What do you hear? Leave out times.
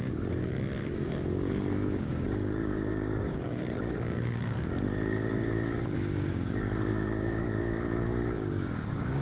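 Pit bike engine heard from on board while racing, revving up and dropping back again and again as the rider accelerates, shifts and rolls off for turns.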